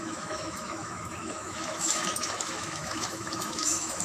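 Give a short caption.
Bread-and-aval vadai patties sizzling and crackling as they deep-fry in hot oil.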